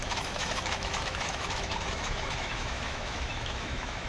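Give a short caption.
Hooves of a large column of mounted police horses of the Belgian Royal Mounted Escort clip-clopping on the street as they ride past: a dense, irregular clatter of many hoofbeats that thins somewhat in the later part.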